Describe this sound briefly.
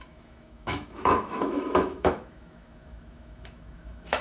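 Hard 3D-printed plastic parts of a model V8 engine clacking and knocking as they are lifted off the block and set down on a countertop.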